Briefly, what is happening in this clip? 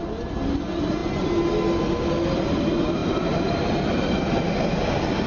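London Underground Central Line 1992-stock tube train accelerating past, its traction motors giving a rising whine in several tones over wheel-on-rail rumble.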